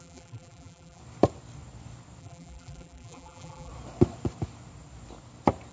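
Short, sharp wooden knocks from split firewood being handled and stood on a chopping block. There is a single knock, then three in quick succession, then one more.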